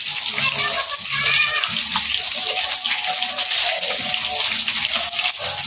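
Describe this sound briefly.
Chicken drumsticks and thighs deep-frying in hot oil in a wok: a steady, dense sizzle full of fine crackling pops.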